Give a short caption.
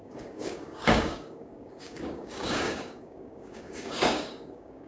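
Karate techniques thrown in a kata: about five sharp swishes and snaps from the cotton gi and bare feet on the foam mat.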